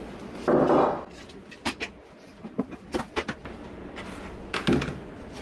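Handling clatter on a workbench: scattered knocks and clicks as pieces of the wooden test rig and a plastic basin are moved and set down, with louder knocks about a second in and near the end.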